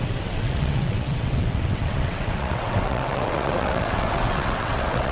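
Ocean surf breaking and washing along a beach, a steady hiss, with wind buffeting the microphone in a low rumble.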